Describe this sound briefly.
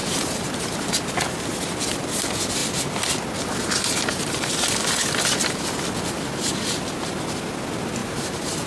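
Paper bags and sheets of patterned paper rustling and sliding against each other as they are shuffled and stacked by hand, in short scattered rustles over a faint steady hiss.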